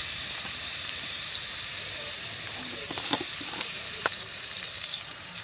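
Onion-and-spice masala sizzling in hot oil in a steel kadai, with fresh tomato pieces just added to cook: a steady hiss with a few light crackles around the middle.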